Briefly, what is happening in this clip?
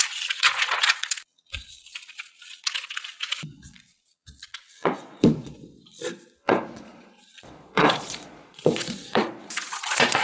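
Plastic Ziploc bag crinkling and rustling in irregular bursts as craquelin cookie dough is pressed and smoothed flat inside it by hand, with a few sharp knocks in between.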